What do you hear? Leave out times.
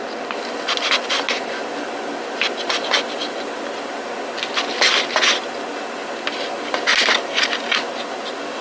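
Kitchen knife cutting through a flatbread sandwich on a paper plate: scattered scraping strokes with a few sharp clicks of the blade against the plate.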